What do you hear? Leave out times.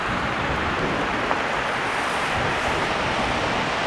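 Steady storm wind rushing through conifers and buffeting the microphone, a continuous even rush with no distinct events.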